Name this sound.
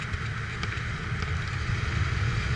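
wind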